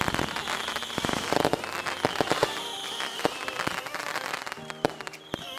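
Fireworks going off in a steady volley of crackling bangs, with short whistles that fall slightly in pitch.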